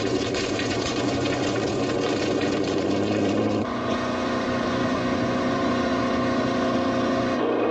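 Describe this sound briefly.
Car engines running hard in a film car chase.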